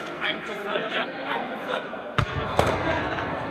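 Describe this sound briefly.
Voices echoing in a large sports hall, broken by sudden thuds of a cricket ball bouncing on the hard floor and being caught.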